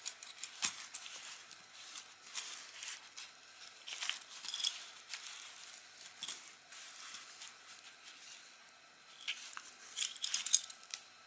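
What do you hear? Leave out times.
Small aluminium-alloy bench vise being handled and turned over, making irregular bursts of light metallic clicks, clinks and rattles.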